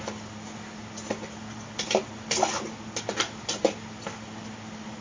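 A metal spatula scraping and knocking irregularly against the side and bottom of a metal cooking pot as chicken pieces are stirred, about half a dozen strokes clustered in the middle. Underneath is a faint, steady sizzle from the chicken sautéing.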